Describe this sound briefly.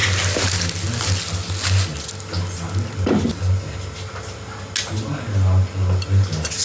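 Black plastic bubble-wrap mailer crinkling and tearing as a parcel is opened and its contents pulled out.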